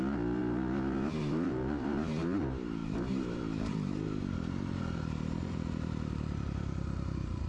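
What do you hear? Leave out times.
2021 Honda CRF250R's single-cylinder four-stroke engine, fitted with a Yoshimura RS-9T titanium exhaust, running hard on a motocross track. Its pitch climbs and falls off again and again as the throttle is opened and rolled off.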